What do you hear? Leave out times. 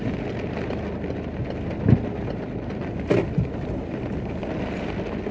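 Rain falling on a car's windshield and body in strong wind, heard from inside the moving car over steady road noise.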